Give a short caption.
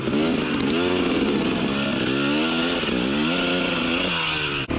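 Dirt-bike engines revving hard, their pitch rising and falling again and again as the bikes struggle over rough ground, several running at once at times.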